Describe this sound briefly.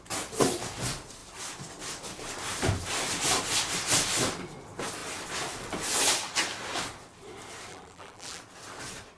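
Large black plastic sheet rustling as it is unrolled, shaken out and dragged across a floor, in several long rushes of noise with a few sharp knocks between them.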